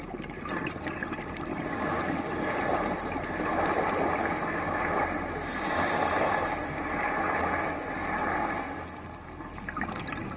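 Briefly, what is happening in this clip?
Underwater sound heard through a camera housing.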